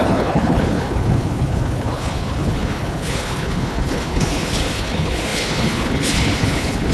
Via Wolkenstein, Bolzano BZ, Italia - 26.10.19 - Chiesa dei Cappuccini, interno
Interno della Chiesa dei Cappuccini. Il sacerdote spegne le candele e prepara la chiusura della Chiesa.
Registrato da Luisa Pisetta
BZ, TAA, Italia